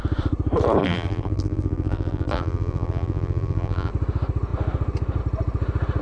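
Bajaj Dominar 400's single-cylinder engine running at low revs under the rider, a steady, even, rapid thumping as the bike creeps along. A brief voice is heard about a second in.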